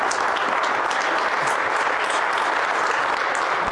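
Audience applauding steadily, with individual hand claps standing out close by.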